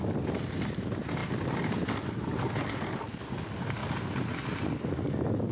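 Mountain bike rolling fast down a dirt trail: wind rushing over the bike-mounted camera's microphone, mixed with tyre noise on the dirt and the bike rattling and clicking over bumps.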